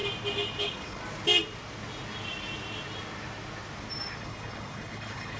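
Street traffic with a steady low hum, and several short car-horn toots in quick succession in the first second. A louder single toot comes about one and a half seconds in.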